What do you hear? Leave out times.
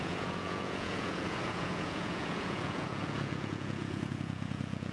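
Street traffic with a Scania K410iB coach's engine running as it pulls in among passing motorcycles, and several short vehicle-horn toots.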